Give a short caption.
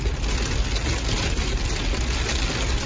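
Heavy rain drumming steadily on an off-road vehicle's windshield and body, over the low rumble of its engine as it drives slowly on a rough dirt trail; heard from inside the cab.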